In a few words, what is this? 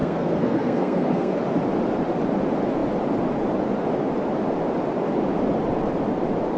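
rushing noise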